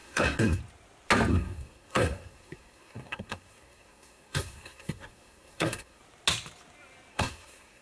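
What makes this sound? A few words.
machete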